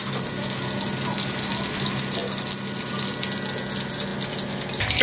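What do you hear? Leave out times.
Eggplant slices sizzling in plenty of hot oil in a steel kadai, an even, high hiss.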